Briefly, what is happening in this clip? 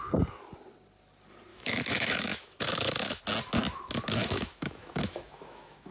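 Irregular clicks, knocks and clatter of tools and parts being handled during car maintenance.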